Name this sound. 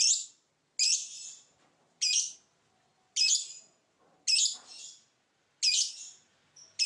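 lovebird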